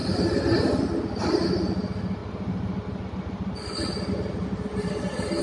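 Ship's hydraulic steering gear running under emergency local control: a steady machinery hum with a high whine that comes and goes as the control lever is worked by hand.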